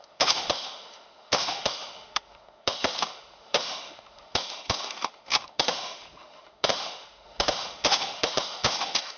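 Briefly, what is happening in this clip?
Gunfire.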